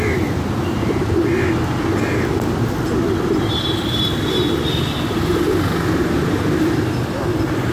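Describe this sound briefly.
Rock pigeons cooing over and over in low, wavering notes above a steady low rumble.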